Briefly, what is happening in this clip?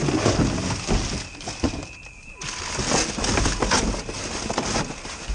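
Rummaging through cardboard boxes, paper comics and plastic wrapping.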